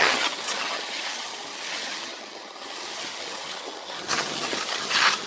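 Skis hissing and scraping over snow through turns, with wind on the microphone; louder swooshes at the start and again about four and a half seconds in.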